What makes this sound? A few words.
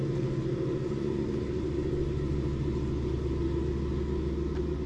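engine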